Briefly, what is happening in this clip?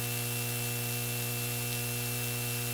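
Steady electrical mains hum with a faint hiss, unchanging throughout: dead air on the broadcast feed with no programme audio.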